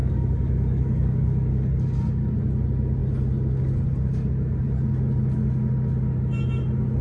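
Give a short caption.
Cummins ISL9 inline-six diesel of a 2011 Orion VII 3G transit bus running steadily while under way, a constant low engine hum.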